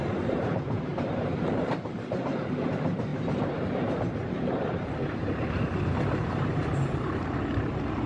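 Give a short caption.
Freight train wagons rolling past at close range, the wheels clattering over the rails in a steady din.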